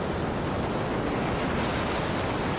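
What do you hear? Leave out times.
Ocean surf and wind, a steady rushing noise.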